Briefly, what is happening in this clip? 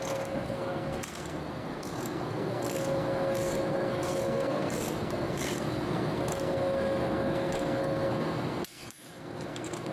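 Light, irregular metallic clicking of a hand tool turning steel socket head cap screws into a hydraulic rotary manifold's keeper plate, over a steady background hum.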